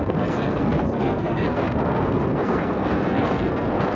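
Strong wind buffeting the microphone in a steady loud rumble, over choppy water splashing around a canoe.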